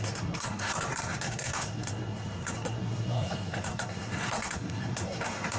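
Light, irregular clicking and tapping in quick clusters, over a steady low hum.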